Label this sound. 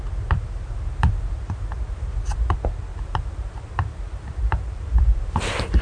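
finger tapping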